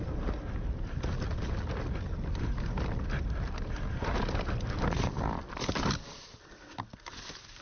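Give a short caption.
Nukeproof Mega 290 mountain bike ridden down a forest trail.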